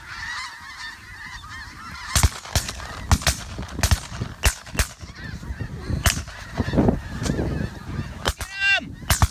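A flock of snow geese honking overhead. Nearly two and a half seconds in, shotguns open up on the flock: about a dozen sharp shots in quick, uneven succession from several guns, with a late pair close together near the end.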